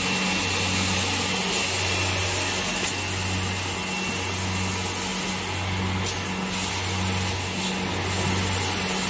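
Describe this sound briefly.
A ZKS-2 granule vacuum loader running, a steady loud rushing whir of its suction as the lance draws granules up the hose.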